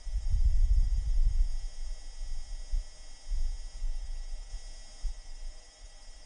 Mars field recording (NASA)
Soundscape recording from the Perseverance rover, Feb. 20, 2021. Jezero Crater, Mars.
ambiant, field-recording, hum, machine, mars, nasa, space, whirring, wind